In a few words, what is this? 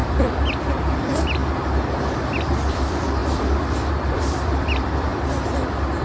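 bird chick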